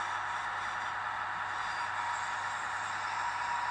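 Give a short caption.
Model railcar running slowly along the track: a steady whirring hum with a thin, even tone in it.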